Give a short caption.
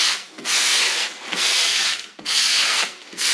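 Hand sanding of dried drywall joint compound with a sanding block, a scratchy rasp with each stroke: the light sanding of the first coat before the next coat.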